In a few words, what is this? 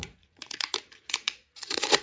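card pack wrapper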